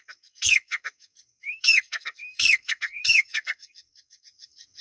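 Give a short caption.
Grey francolin calling.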